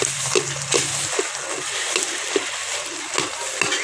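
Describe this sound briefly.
Steel spoon stirring and scraping thick semolina halwa in a metal karahi, giving irregular sharp clicks and knocks as it strikes the pan, with some scraping over a faint hiss. The spoon is working loose caramelised sugar that sticks to the pan.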